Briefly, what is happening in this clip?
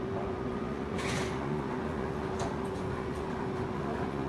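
Railway station platform ambience.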